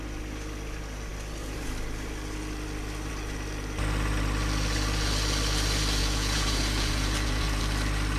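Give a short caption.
John Deere 1025R compact tractor's three-cylinder diesel engine running steadily while it backfills a trench with its front loader. Its note steps louder or quieter a few times.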